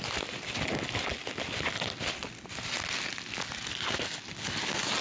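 Plastic bubble wrap being handled and unwrapped, crinkling with irregular sharp crackles.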